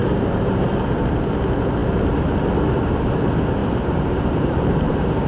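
Car cruising along a country road, heard from inside the cabin: a steady blend of engine hum and tyre-and-road noise. A faint engine tone fades out about half a second in.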